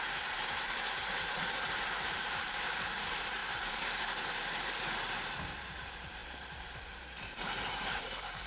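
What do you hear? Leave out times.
Hot caramel in a saucepan sizzling loudly as water is added and stirred in with a wooden spoon.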